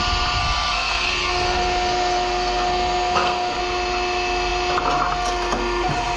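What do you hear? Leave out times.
Scrap metal being handled and sorted by hand: scattered knocks and clanks over a steady machine hum.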